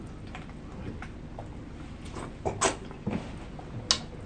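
Close-miked eating sounds: chewing and several sharp wet mouth smacks in the second half as egusi soup with starch is eaten by hand, with fingers being licked.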